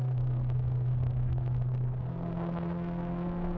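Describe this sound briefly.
Motorcycle engine running under way, heard from a camera mounted on the bike. Its steady pitch climbs slowly under throttle and shifts abruptly a few times.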